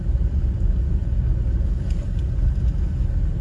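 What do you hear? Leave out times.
Jeep Gladiator driving on a gravel road, heard from inside the cab: a steady low rumble of tyres and engine with a faint engine hum.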